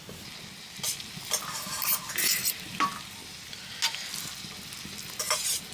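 A utensil stirring and scraping in a pot of noodles: irregular scrapes and knocks, busier near the end.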